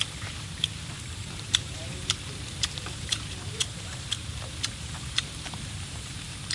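Close-up chewing of grilled beef tongue: wet mouth clicks and smacks, about two a second and irregular, over a steady low rumble.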